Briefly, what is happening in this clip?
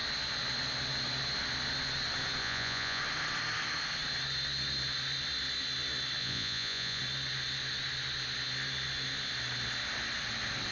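Syma X1 quadcopter's four motors and propellers running in flight, a loud, steady, high-pitched whine heard from on board the craft.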